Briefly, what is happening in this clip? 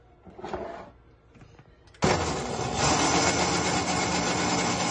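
A few knocks and handling sounds.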